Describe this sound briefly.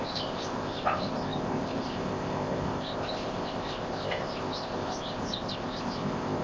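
Small birds chirping in many short, scattered high calls over a steady background hiss.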